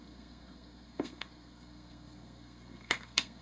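Small, sharp plastic clicks from handling a micropipette, which ends with the used tip being ejected into a plastic box. There are four clicks in two pairs, the first pair about half a second in and the second near the end.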